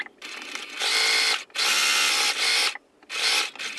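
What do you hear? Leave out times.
Electric sewing machine running in several short stitching runs as a folded fabric strap is top-stitched down one side.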